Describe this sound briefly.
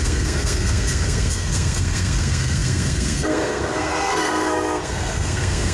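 Freight cars of a slow manifest train rolling past with a steady heavy rumble.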